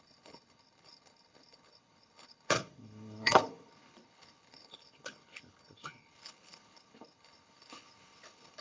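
Steel connecting rods set down on a workbench: two loud metallic clanks with a ringing tone, about two and a half and three and a half seconds in, then a few lighter clinks.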